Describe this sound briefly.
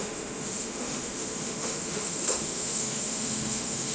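Cooking oil heating in a pan on a gas stove, sizzling and crackling as water left in the pan spatters in the hot oil; the hiss grows steadily louder.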